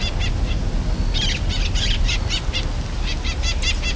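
A bird giving runs of short, high chirps in quick succession, three runs in all, over a low rumble of wind on the microphone.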